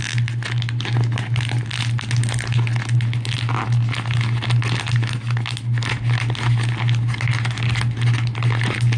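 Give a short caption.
Pink plastic Pikmi Pops wrapper crinkling and crumpling in the hands as it is handled and opened, a busy run of crackles, over a steady low hum.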